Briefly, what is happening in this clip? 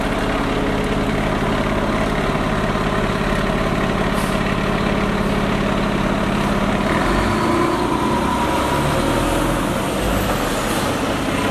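Diesel engine of a Seagrave 95-foot tower ladder fire truck running as the truck pulls away and turns onto the road.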